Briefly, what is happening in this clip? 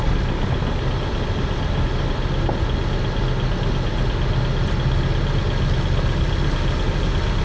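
A motor vehicle's engine running steadily as a low rumble.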